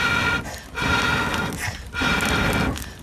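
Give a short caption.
A cook blowing hard through a blow pipe into a wood fire to fan the flames.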